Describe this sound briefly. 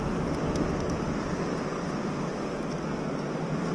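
Steady rush of sea surf breaking on rocks, mixed with wind.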